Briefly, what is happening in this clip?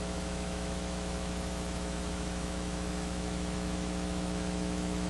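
Steady electrical mains hum, several pitches stacked with the lowest buzzing tone loudest, over a constant layer of hiss. No game or crowd sound comes through.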